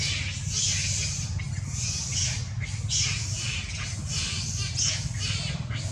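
Harsh squawking animal calls, repeated irregularly several times a second, over a steady low background rumble.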